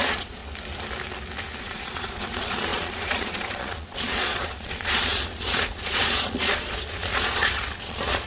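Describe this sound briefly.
Sponges soaked in dish soap and baking soda being squeezed by gloved hands.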